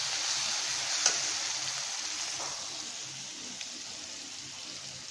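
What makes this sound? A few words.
frying food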